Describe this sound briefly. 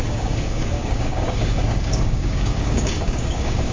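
Vehicle horn honking over the low rumble of a city bus's engine and road noise inside the cabin.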